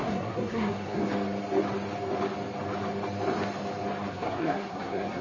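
Front-loading washing machines running a wash cycle: a steady motor hum while the drums turn, with irregular swishing of wet laundry and water tumbling inside.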